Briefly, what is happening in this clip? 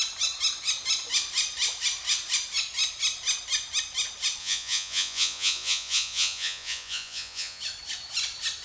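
Black woodpecker nestlings begging from the nest hole.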